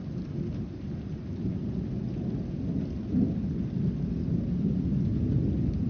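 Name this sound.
rain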